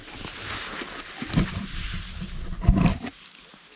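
Handling noise from a camera resting in dry grass as it is picked up and repositioned: rustling, with two dull bumps about one and a half and three seconds in.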